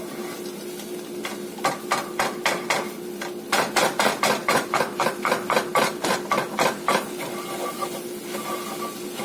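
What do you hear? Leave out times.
A wooden spatula stirring and scraping food in a cast iron skillet over a steady frying sizzle.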